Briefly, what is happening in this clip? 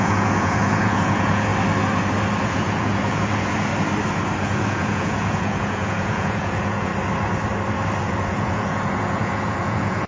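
Rice combine harvester running, a loud, steady engine drone with a constant hum.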